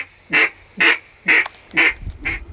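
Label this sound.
duck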